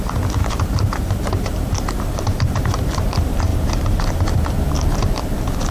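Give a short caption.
Typing on a Fold-2000 flexible keyboard, whose rubber-dome membrane keys are sealed inside a soft plastic bag: a fast, uneven, unbroken stream of keystrokes.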